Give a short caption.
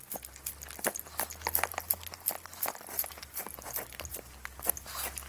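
A chihuahua licking and chewing a soft dog cake from a plastic cup: a quick, uneven run of wet licks and small clicks, over a low hum that comes and goes.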